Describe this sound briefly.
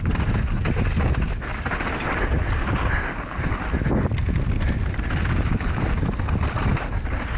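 Downhill mountain bike ridden fast down a dirt and rock trail: the rumble of knobby tyres on loose ground and frequent clattering knocks from the bike over bumps, under heavy wind buffeting on the action camera's microphone.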